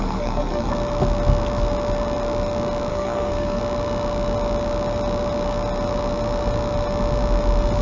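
Parking-sensor warning in a car: a few quick beeps run into one steady high tone lasting about eight seconds, the sign of an obstacle very close, here an oncoming car and the hedge on a narrow lane. The car's engine and road noise rumble low underneath, heard from inside the cabin.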